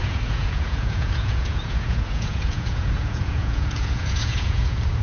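Wind rustling and crackling through dry plants, with the low rumble of wind buffeting the microphone. A few faint, high chirps sound briefly.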